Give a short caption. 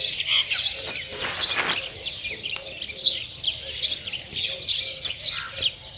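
A dense chorus of small birds chirping and twittering without a break.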